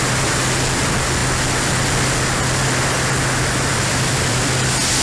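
Onboard sound of a Great Planes Revolver RC aerobatic plane in flight: its motor and propeller running at a steady pitch, under loud rushing wind across the camera's microphone.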